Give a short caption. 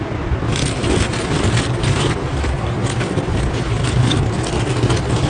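An assembled cardboard jigsaw puzzle being broken up by hand and its pieces slid across a tabletop: a continuous run of small clicks and scraping.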